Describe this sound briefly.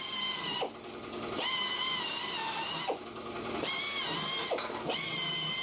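A small disc sander grinds the dented fender body line down to bare metal in a run of bursts, its whine rising and falling with each pass.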